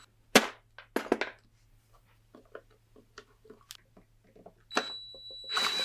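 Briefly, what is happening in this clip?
Power drill boring into a cast-metal bandsaw part. The motor runs with a steady high whine as the bit cuts, in two runs.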